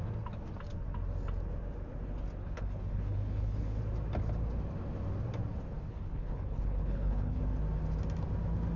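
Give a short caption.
Volvo FH 460 truck's 13-litre straight-six diesel running under way, a steady low rumble mixed with tyre and road noise; its engine note steps up and down several times as the revs change.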